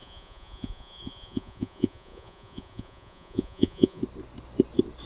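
Stylus tapping and knocking on a tablet screen during handwriting: soft, irregular taps that come closer together after about three and a half seconds, over a faint low hum.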